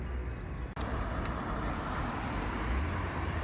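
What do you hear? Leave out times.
Sports car engine running as the car drives past and around a bend, with road and traffic noise.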